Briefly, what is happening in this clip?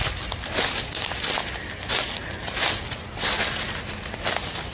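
Footsteps on wood-chip mulch and fallen debris, heard as irregular crunching and crackling clicks.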